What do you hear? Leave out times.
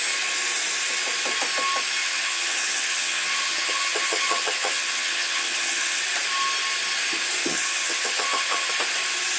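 CNC router spindle running at high speed while its bit carves a relief pattern into a wooden panel: a steady high hiss with a whine that comes and goes, and short rasps now and then as the cutter bites into the wood.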